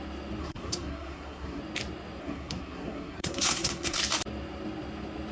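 Clear plastic packaging sleeve crinkling as hands handle it, a crackly burst of about a second near the middle, after a few faint light clicks of paper being handled.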